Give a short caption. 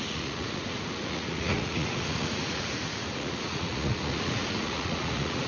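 Rough sea waves breaking and splashing against flat rock ledges.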